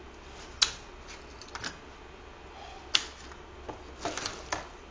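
Woodworking clamps being released and taken off a glue-up: a few sharp plastic clicks, the loudest about a second in and about three seconds in, with softer clicks and clatter between.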